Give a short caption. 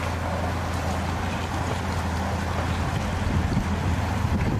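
Steady engine hum of a motor vehicle running, with a pack of road racing bicycles passing close.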